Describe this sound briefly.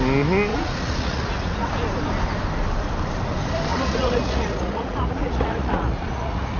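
Busy city street ambience: steady traffic noise with snatches of passers-by talking.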